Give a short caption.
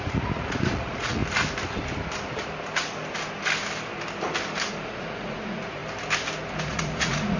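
3x3 Rubik's cube being turned fast by hand during a speed solve: a rapid, irregular clatter of plastic clicks as the layers snap round.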